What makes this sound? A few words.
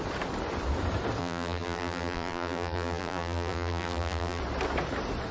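rain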